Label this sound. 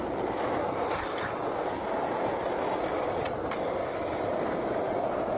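skateboard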